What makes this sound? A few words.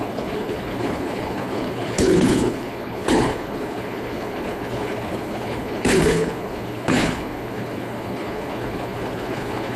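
punching bag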